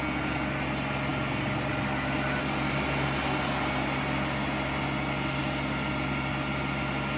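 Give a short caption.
Diesel engine of a parked fire engine running steadily, a constant low drone with several steady tones.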